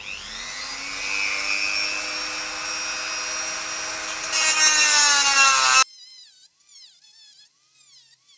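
Handheld rotary tool spinning up with a rising whine and running steadily, then cutting into a camera mount on an RC car about four seconds in, louder and harsher, before it stops suddenly about five and a half seconds in.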